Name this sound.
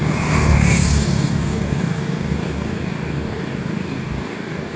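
tractor engine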